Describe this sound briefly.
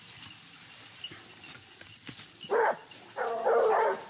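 A pack of basset bleu hounds baying in a chorus of overlapping cries as they hunt on a scent.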